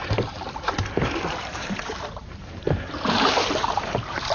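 A bull redfish thrashing and splashing at the water's surface beside a boat as it is brought to the net, with a few scattered knocks. The splashing swells to its loudest about three seconds in.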